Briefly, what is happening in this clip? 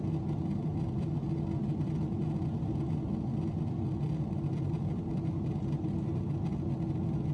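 Steady cabin drone of a Boeing 747-8i in flight: its General Electric GEnx engines and rushing air, with a low hum held at a constant pitch.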